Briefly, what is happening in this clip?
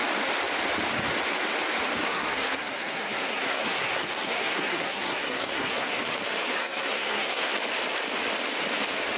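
Heavy rain falling as a loud, steady downpour hiss.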